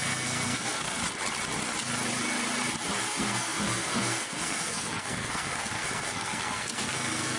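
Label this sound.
lawn tractor engine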